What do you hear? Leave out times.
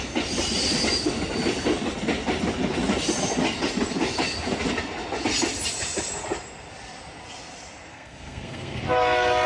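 Amtrak train passing at speed.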